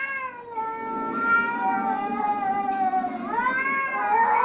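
Cat yowling in a tense face-off with another cat: one long, slowly falling call, then a second that rises and falls and is loudest near the end.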